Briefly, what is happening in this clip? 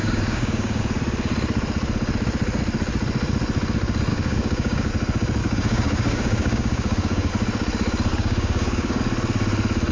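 Trail motorcycle engine running under shifting throttle over rough ground, with a few sharp knocks from the trail.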